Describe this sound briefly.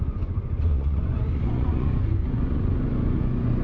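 Bajaj Dominar 400 single-cylinder engine running on the move, its pitch rising and falling with throttle and gear changes.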